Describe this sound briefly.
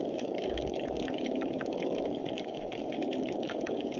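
Underwater noise picked up by a hydrophone near a pier: a dense, steady rushing drone that swells and fades over and over, with scattered crackling clicks above it. These are the repetitive noises just below the surface, here heard unusually intense.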